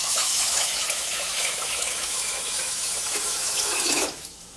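Water poured in a steady stream from a jug into a stainless steel pot of rinsed long-grain rice, filling it for cooking; the pour stops a little past four seconds in.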